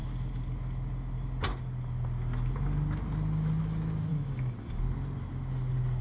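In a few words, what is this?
garbage truck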